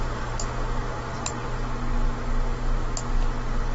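Three computer mouse button clicks, the first two about a second apart and the third near the three-second mark, over a steady low hum.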